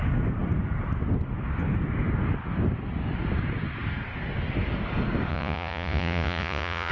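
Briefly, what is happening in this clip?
Boeing 737-800's CFM56-7B turbofans on final approach, the jet noise and high engine whine growing steadily louder and brighter as the plane comes in low.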